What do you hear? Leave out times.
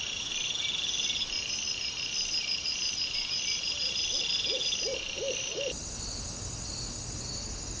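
Woodland ambience of insects chirping in steady, evenly repeated high-pitched pulses.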